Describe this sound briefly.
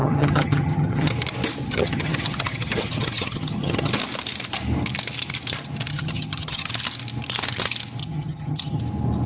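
Twin-shaft plastic shredder running with a low drone while its hooked blades tear apart a plastic bucket.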